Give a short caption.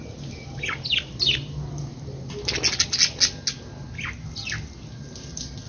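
Budgerigars chirping: short, sharp calls scattered irregularly.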